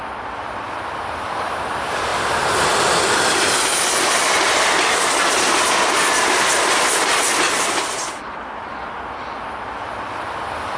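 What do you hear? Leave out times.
A train rolling past on the track, its wheels clacking over the rail joints.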